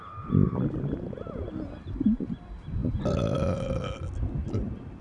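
A woman's long, drawn-out belch, starting about three seconds in and lasting over a second. Low rumbling comes before it.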